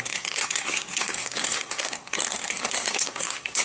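Plastic soft-bait packaging being handled, crinkling with many irregular sharp crackles as the bag is squeezed and moved about.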